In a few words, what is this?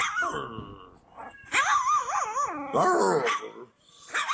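puppy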